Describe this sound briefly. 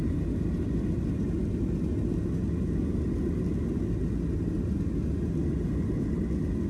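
Steady low rumble of an airliner's jet engines and wheels heard from inside the cabin as the plane moves along the ground, with a faint steady whine above it.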